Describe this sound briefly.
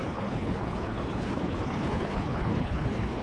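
Ocean surf breaking and washing up a sandy beach.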